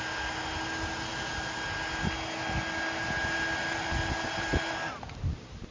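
Mini 300 W heat gun running, a steady whir and rush of air with a faint whine, heating the thick adhesive tape under a GoPro mount; it switches off about four and a half seconds in. A single thump near the end.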